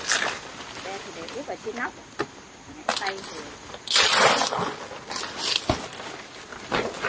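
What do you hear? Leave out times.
Large fan palm fronds rustling and crackling as they are handled, with sharp knocks of a machete cutting through the leaf stems.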